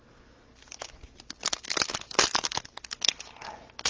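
Foil trading-card pack wrapper crinkling and tearing as it is handled and opened by hand. The rustling starts about a second in and keeps up as a dense run of crackles.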